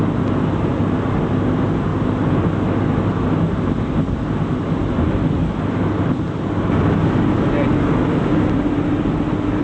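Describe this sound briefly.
Steady drone inside a moving car's cabin: engine and road noise, with air rushing from an air-conditioning vent right beside the microphone.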